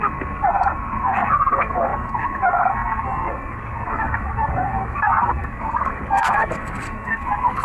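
A flock of young turkeys giving many short, soft chattering calls that overlap and come in scattered bursts. A few sharp clicks sound in the second half.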